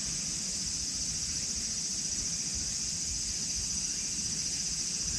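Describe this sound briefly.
Steady high-pitched chorus of insects that does not break, with a low rumble underneath.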